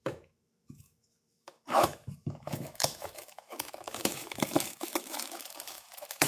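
Plastic wrap being torn and crinkled off a cardboard trading-card blaster box to open it. After a couple of light taps, the crackling tearing starts about one and a half seconds in and goes on in bursts, with sharp rips near the start and near the end.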